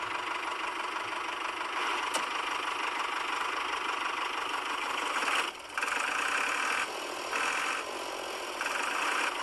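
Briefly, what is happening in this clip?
Small motor of a homemade toy tractor running with a steady whirring drone, broken by a few brief dips.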